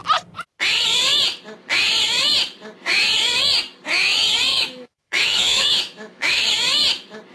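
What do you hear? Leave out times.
A series of about ten harsh crow caws, mostly in loose pairs with short silences between.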